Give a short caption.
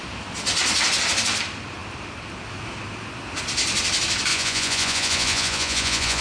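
A steady low hum and hiss.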